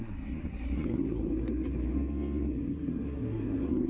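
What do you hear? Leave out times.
Close-range engine noise in slow traffic: a CFMoto 450SR motorcycle's engine running at low speed right beside a large truck's diesel engine. The engine pitch dips and rises a couple of times as the engines are revved.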